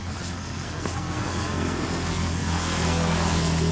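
An engine running with a steady low hum that grows louder over the second half, over a constant background hiss.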